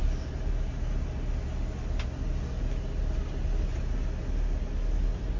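Steady low rumble of a 40-foot Fleetwood Revolution diesel motorcoach rolling slowly forward, its engine and drivetrain heard from inside the cab.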